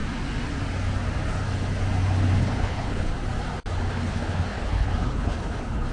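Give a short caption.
Street traffic on rain-wet roads.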